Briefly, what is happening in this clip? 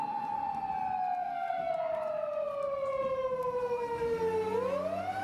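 Japanese police patrol car siren wailing.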